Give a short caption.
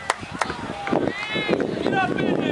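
Spectators chattering on the sideline of a youth soccer match, several voices overlapping with no clear words, and a few sharp clicks.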